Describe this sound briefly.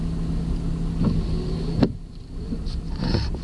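Car road and engine noise heard from inside the cabin while driving, a steady low rumble.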